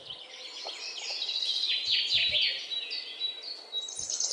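Birds chirping and twittering, with a quick run of short falling chirps in the middle.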